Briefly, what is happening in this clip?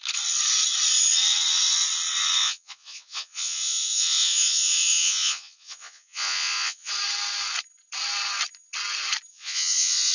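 Cordless drill with a hole saw cutting through a thin clear plastic box.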